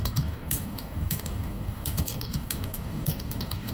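Computer keyboard keys clicking as a terminal command is typed: irregular keystrokes, two of them sharper and louder, about a second in and near the end.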